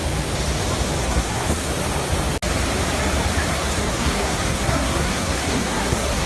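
Small waterfall rushing steadily into a rock pool. The sound cuts out for an instant a little under two and a half seconds in.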